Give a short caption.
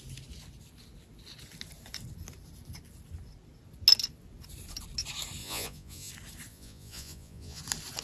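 Gloved hands handling a small plastic toy and a paper instruction slip: faint rustling and crinkling with scattered sharp clicks.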